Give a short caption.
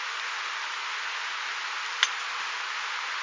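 Steady outdoor hiss with a few sharp cracks and clicks scattered through it.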